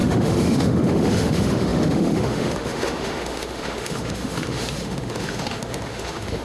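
Wind rumbling on the microphone over the water noise of a small boat, easing off about two seconds in.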